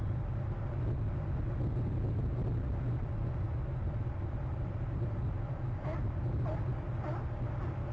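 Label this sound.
rumble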